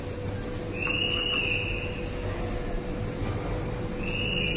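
Two high whistle-like tones, each about a second long and dipping slightly in pitch, one about half a second in and one near the end, over a faint steady hum.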